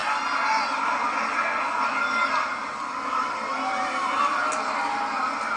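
Wrestling arena crowd noise from the broadcast playing in the room: a steady din of the crowd with no clear breaks.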